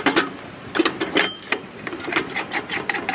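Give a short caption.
Glass and metal parts of a small Future Fox oil lantern clinking and clicking as its glass globe, top cap and wire handle are fitted on: a quick run of sharp taps, some with a brief ring.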